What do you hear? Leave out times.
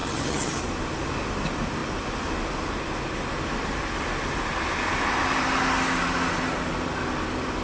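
Steady road and engine noise heard from inside a moving car.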